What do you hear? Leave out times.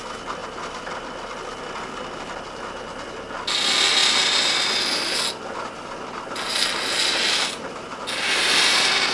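Motor-driven milling spindle (Pliestbock) running with a steady hum.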